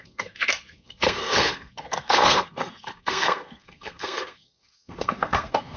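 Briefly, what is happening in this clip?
A Ryobi cordless drill-driver run in about half a dozen short bursts, backing Phillips screws out of a plastic mudguard, with clicks and rattles of the plastic and metal parts being handled between the bursts.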